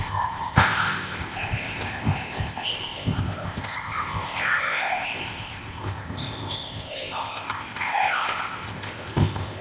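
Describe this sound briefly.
Indoor futsal play on a hardwood gym floor: the ball is kicked and bounces with sharp thuds, sneakers squeak in short bursts, and players and spectators call out indistinctly, all echoing in the large hall.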